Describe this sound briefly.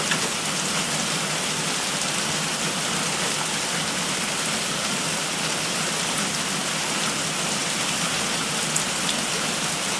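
Heavy rain falling steadily on tree leaves, a constant even hiss.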